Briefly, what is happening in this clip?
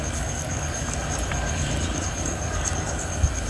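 Wind in a rice paddy, heard mainly as a low rumble on the microphone.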